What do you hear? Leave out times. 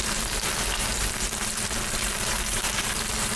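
Shredded cheddar and mozzarella with sausages sizzling steadily on a hot griddle, a continuous fine crackling hiss of the cheese frying.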